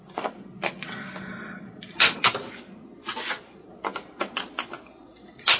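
Handheld corner-rounder punch cutting the corners of a card postcard: several sharp snaps, the loudest near the end, with lighter clicks and rustling of the card between them.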